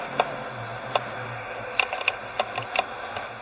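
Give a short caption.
Driving noise from a tow truck on the road, a steady rush of wind and road noise over a low engine hum.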